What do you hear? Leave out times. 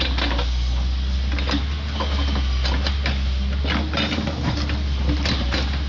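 New Holland excavator's diesel engine running steadily while its hydraulic breaker hammer clanks and knocks against the ground and roots.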